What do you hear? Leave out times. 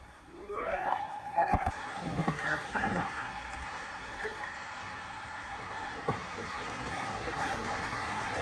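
Riders sliding down an enclosed water-slide tube.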